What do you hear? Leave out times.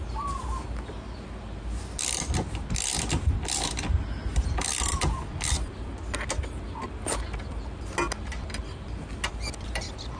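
Surf rack clamps and tube being fitted and tightened onto a scooter's rack mount.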